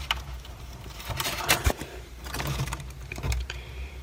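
A scatter of faint clicks and short rustles from a hand moving through plastic terrarium plants.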